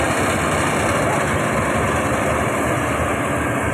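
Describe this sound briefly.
Yanmar AG600A crawler combine harvester running steadily while harvesting rice: a dense, even noise from its diesel engine and threshing machinery.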